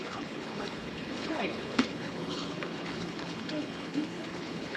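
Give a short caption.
City street ambience: a steady hiss of traffic on wet pavement that slowly grows louder.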